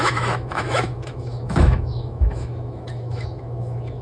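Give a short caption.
Screwdriver and fingers scraping and clicking against the plastic parts inside an Epson L3150 inkjet printer, digging out crumbs and seeds that are jamming its paper feed.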